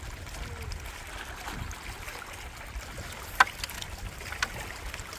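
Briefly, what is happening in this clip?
Small waves lapping against a rocky lakeshore.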